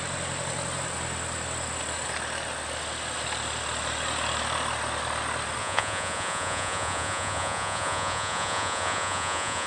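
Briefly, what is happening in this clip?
Steady high-pitched trill of insects in the grass.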